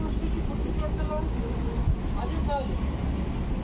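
Steady low rumble of road traffic, with faint voices of other people talking.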